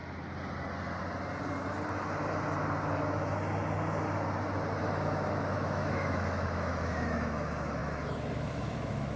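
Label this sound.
snow clearing machine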